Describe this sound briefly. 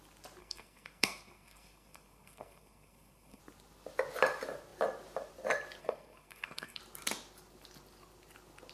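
Plastic cups and sliding lids clacking and knocking against a Karlie Doggie Brain Train wooden puzzle board as a dog noses and paws them off in search of treats. The clatter comes in irregular bursts of several knocks, with quiet stretches between.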